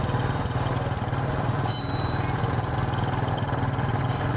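A small engine running steadily in the background with an even, fast throb. A short high chirp sounds about two seconds in.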